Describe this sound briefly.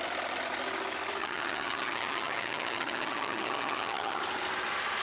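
Home-made wood chipper running, its engine driving the chipping drum.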